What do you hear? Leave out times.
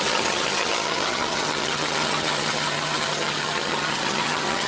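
Bell 429 twin-turbine helicopter flying past overhead.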